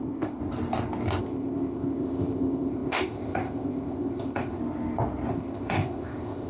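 Several irregular sharp clicks and light knocks from hands handling a vacuum cleaner's plastic housing and cables, the loudest about six seconds in, over a steady low hum.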